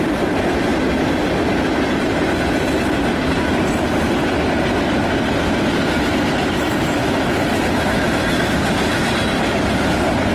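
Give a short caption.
Freight cars of a long CSX train, tank cars and hoppers, rolling past across a concrete overpass. The wheels on the rails make a steady, loud running noise that does not let up.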